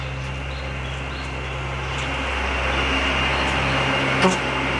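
A bus engine running as the bus drives past, a steady low hum that swells to its loudest about three and a half to four and a half seconds in. Two short sharp knocks, one just after the start and one about four and a half seconds in.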